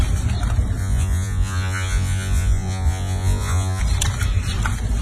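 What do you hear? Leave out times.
Water splashing and sloshing in a sink as hands lather and rinse a wet baby monkey, many short splashy ticks over a steady low rumble.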